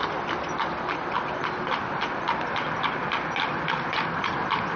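Horse hooves clip-clopping in a steady walking beat of about three to four strikes a second, growing louder toward the end.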